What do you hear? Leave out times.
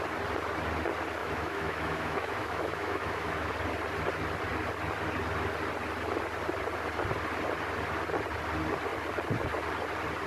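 Electric fan running steadily: an even rush of air over a low hum, with a few light ticks.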